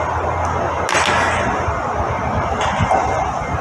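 Steering wheel puller and its long bolts being fitted onto a transmission's synchro hub: one sharp click about a second in, a fainter one right after, and small clicks later, over a low steady hum.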